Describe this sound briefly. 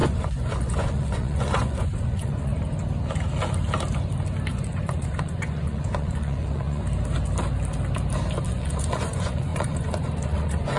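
A cat eating wet food from a plate close to the microphone: a stream of small, irregular chewing and smacking clicks, a couple of them sharper. A steady low hum runs underneath.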